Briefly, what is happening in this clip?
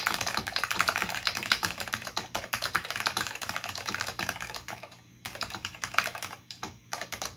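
Fast, continuous typing on a NeXT non-ADB keyboard with lubed Alps SKCM Black linear switches and Alps keycaps. The keystrokes make a dense clatter, broken by a few short pauses.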